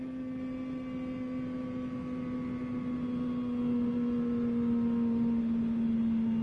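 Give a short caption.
Honda CBR650R inline-four engine running at steady high revs under way, a smooth hum whose pitch slowly sinks as the revs ease down.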